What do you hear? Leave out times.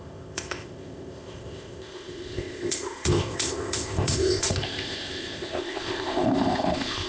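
Filter coffee being made in a drip coffee maker: clinks and taps of a glass coffee jar and scoop against the machine, a stretch of pouring water, the lid snapping shut and buttons being pressed.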